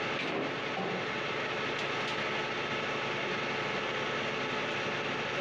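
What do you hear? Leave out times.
Heavy tow truck's diesel engine idling steadily, with a few short knocks or clanks from the crew working on the recovered minivan.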